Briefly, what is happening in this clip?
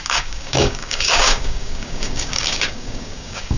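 Foil wrapper of a 2024 Topps Series 1 baseball card pack being torn open and crinkled, with scattered light clicks and rustles of the cards being handled.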